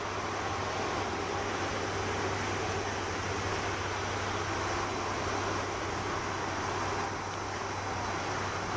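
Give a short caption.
Boeing 787-9 Dreamliner's turbofan engines running at taxi power as the jet taxis.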